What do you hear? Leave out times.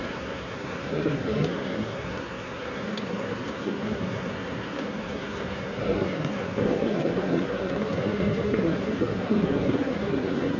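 Heavy rain falling steadily, hissing on grass, pavement and a car roof.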